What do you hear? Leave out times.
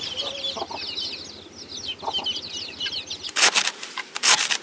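A flock of ducklings and chicks peeping continuously, with a hen clucking in short calls now and then.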